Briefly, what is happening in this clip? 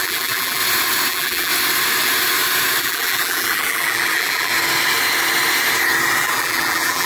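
Flowbench drawing air through a cylinder head's intake port: a loud, steady rush of air over the bench motor's drone. Its tone shifts as the valve lift is changed.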